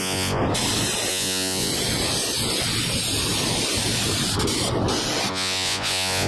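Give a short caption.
Air-powered undercoating spray gun hissing steadily as it sprays Fluid Film oil onto a truck's underbody.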